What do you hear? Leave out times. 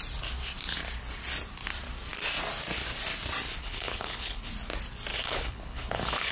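Folded paper instruction sheet crackling and rustling as it is handled and unfolded.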